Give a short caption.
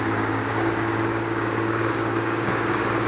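Porsche 914/6's air-cooled flat-six idling on a chassis dyno just after a full-throttle pull.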